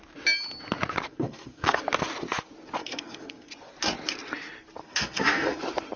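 Small knife blade prying at the retaining washers on the steel shackle pins of a car's crankcase guard: irregular metal-on-metal clicks and scrapes, with a brief high metallic ring about half a second in.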